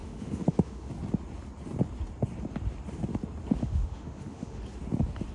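Footsteps walking through fresh snow, a steady run of short strokes at about two steps a second.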